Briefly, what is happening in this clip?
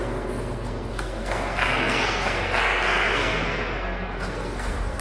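Hall background noise between points.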